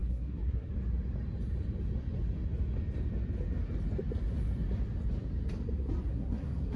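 Freight train of covered hopper cars rolling past: a steady low rumble of steel wheels on rail, with a few sharp clicks near the end as wheels cross rail joints.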